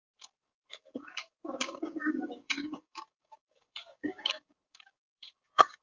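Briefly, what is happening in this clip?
Close-miked eating sounds: a person chewing a mouthful of rice and curry with wet smacking, broken by a few sharp crisp bites of a raw green chili.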